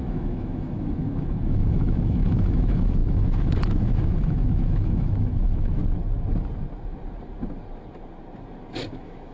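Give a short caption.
Steady car road and engine noise heard from inside the cabin while driving at speed.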